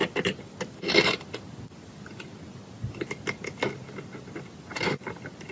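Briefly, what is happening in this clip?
Small metal parts of a model Stirling engine being handled and fitted with tweezers: irregular light clicks, taps and scrapes of metal on metal, coming in scattered clusters.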